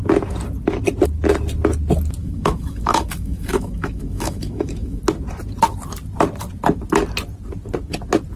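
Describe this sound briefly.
Close-miked chewing of Turkestan edible clay in paste form.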